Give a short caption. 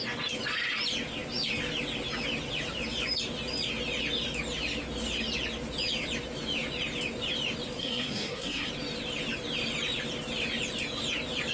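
Dozens of baby poultry chicks peeping without a break inside battery brooder cages: a dense chorus of short, falling, high chirps over a steady low hum.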